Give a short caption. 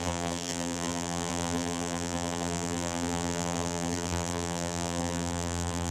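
Delta vertical belt sander running, with a wooden block pressed against the moving belt in a few brief hissing sanding passes to round off a sharp corner.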